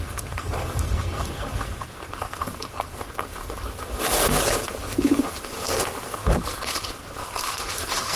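Guinea pigs eating hay: faint crackling and rustling of dry hay as they chew and nose through it, with a louder rustle about four seconds in and a brief low purr-like trill just after.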